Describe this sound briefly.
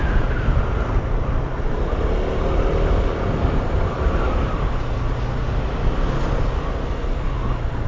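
Honda Vario 160 scooter riding along, heavy wind rumble on the microphone over the engine, whose faint note slowly rises and falls in pitch with speed.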